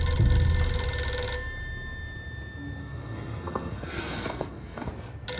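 Corded landline desk telephone ringing in its on-off cadence: one ring ends about one and a half seconds in, and after a pause of about four seconds the next ring starts near the end.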